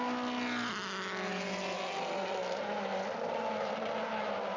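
Rally car engines running hard on a racing circuit. About a second in, the engine note drops in pitch, then holds steady.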